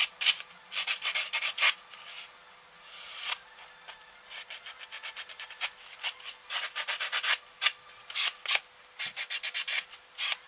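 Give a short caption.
Nail buffer block rubbing back and forth over a fingernail in quick strokes, smoothing off any jagged spots left after filing. The strokes come in runs.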